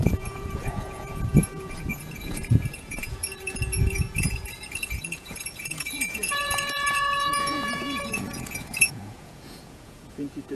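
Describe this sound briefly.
A pack of hunting dogs over a shot roe deer, whining and yelping, mixed with several steady high ringing tones and scuffling thumps.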